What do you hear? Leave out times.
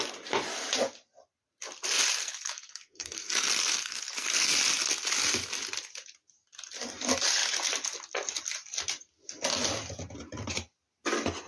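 Packaging rustling and crinkling as hands rummage in a cardboard box among plastic-wrapped parts.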